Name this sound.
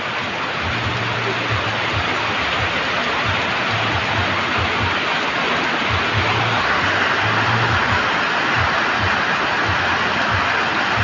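rain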